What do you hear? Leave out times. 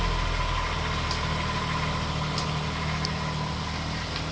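Kubota U10 mini excavator's diesel engine idling steadily.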